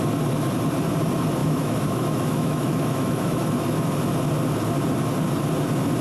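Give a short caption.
Andrews diesel/kerosene forced-air space heater running, a loud steady fan-and-burner roar.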